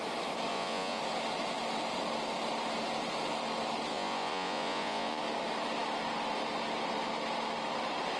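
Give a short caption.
Steady drone of a high-wing light aircraft's piston engine and propeller in flight, heard from inside the cabin: an even engine hum over a constant hiss.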